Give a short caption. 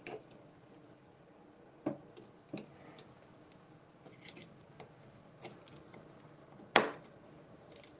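Irregular light clicks and taps of a Corsair M65 mouse's plastic parts being handled and fitted together by hand.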